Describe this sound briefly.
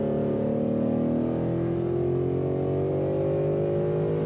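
Ford Mustang's engine and exhaust under full-throttle acceleration, heard from inside the cabin.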